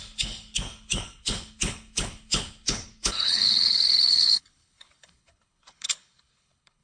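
About ten hammer blows, roughly three a second, on a steel bar clamped in a bench vise. Just after two and a half seconds in, a drill bores into the steel for about a second with a steady high whine and stops abruptly, leaving near quiet with one faint click.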